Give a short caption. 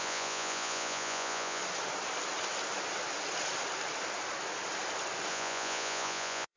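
Steady rushing hiss of churning whitewater in a river rapid.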